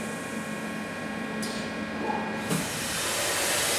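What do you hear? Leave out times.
FICEP CNC beam line running with a steady hum and several steady whining tones.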